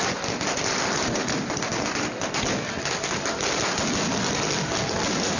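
Fireworks crackling and popping in a fast, unbroken stream, the reports so close together they run into one another like machine-gun fire.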